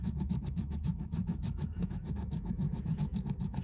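A handheld scratcher disc scraping the coating off a scratch-off lottery ticket in rapid repeated strokes, several a second.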